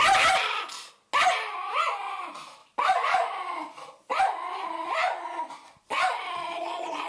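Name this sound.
dog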